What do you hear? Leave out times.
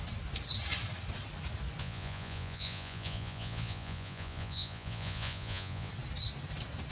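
Forest insects droning on one steady high pitch.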